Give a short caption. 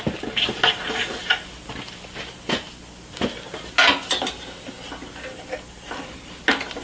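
Small clicks, taps and light rubbing as whitewall inserts and chrome hubcaps are pressed by hand onto a Tonka toy truck's rear wheels.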